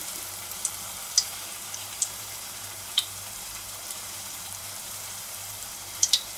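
Batter-coated hot dogs (corn dogs) deep-frying in a pot of oil at about 170 °C: a steady sizzling hiss with scattered sharp pops and clicks, two of the loudest close together about six seconds in.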